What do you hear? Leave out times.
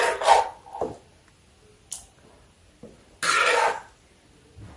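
Large metal spoon scooping thick meat sauce from a stainless steel pan and spooning it onto pasta.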